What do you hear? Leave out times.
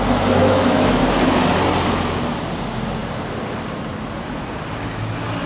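Road traffic.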